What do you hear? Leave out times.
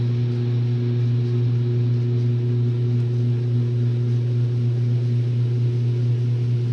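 1962 RCA Whirlpool LJA70 washing machine running with a steady motor hum.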